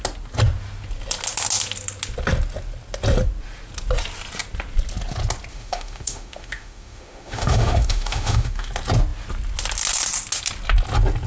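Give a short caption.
Pearl slime being stretched, poked and folded by hand, giving sticky crackling and popping with no voice. Louder bursts of crackling come now and then.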